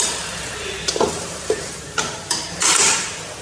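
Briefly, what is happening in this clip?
A cooking utensil stirring and knocking against a stainless-steel pan of stir-fried greens: a string of about seven sharp, irregularly spaced clacks.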